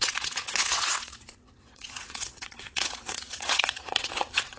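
Thin wrapper bag crinkling and tearing as it is pulled open by hand: a dense spell of crinkling for about the first second, a short lull, then scattered quick crinkles.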